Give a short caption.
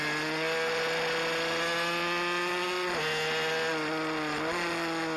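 Two-stroke engine of a Honda NSR mini bike ridden hard on a track, its revs climbing and falling through the corners.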